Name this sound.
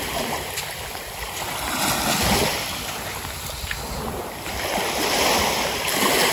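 waves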